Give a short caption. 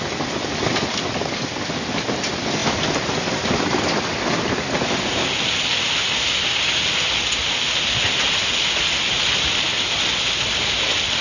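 Hailstorm pelting a garden: a dense, steady patter of many small hailstone and rain impacts.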